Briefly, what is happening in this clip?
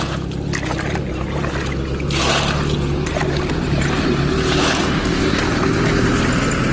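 Repeated splashing and sloshing of shallow muddy water as someone wades and gropes for fish by hand.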